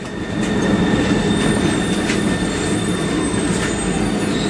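Driverless metro train running through a tunnel, heard from the front of the train: a steady rumble of wheels on rail with a thin, high steady whine and a few light clicks.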